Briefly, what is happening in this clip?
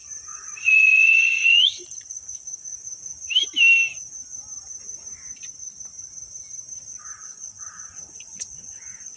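Rose-ringed parakeets calling.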